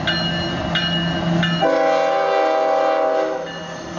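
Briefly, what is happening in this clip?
A freight train's diesel locomotive sounds its multi-chime air horn in a series of long blasts with one short one, the long-long-short-long pattern used at a road crossing.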